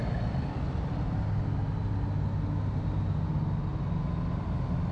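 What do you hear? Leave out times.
Semi trucks' diesel engines running as the rigs pull away and drive past.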